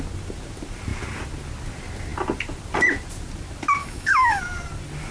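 Puppies whimpering and yipping: a few short high cries in the middle, one of them a whine that falls in pitch, with a cluster of sharper yelps and clicks near the end.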